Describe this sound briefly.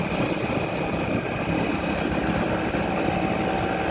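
A two-wheeler's engine running steadily at road speed, heard from the seat of the moving bike together with rushing road and wind noise.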